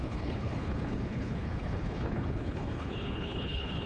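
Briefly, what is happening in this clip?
Motorcycle riding on the road: steady wind and road rush over an engine drone that slowly falls and rises in pitch, with traffic around.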